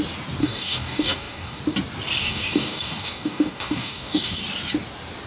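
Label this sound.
whetstone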